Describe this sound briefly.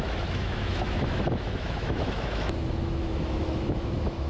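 Wind buffeting the microphone over the low rumble of a moving off-road jeep.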